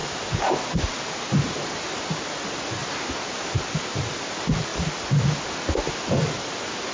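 Soft, irregular low thumps and bumps over quiet room tone: handling noise from a handheld microphone carried by someone walking about.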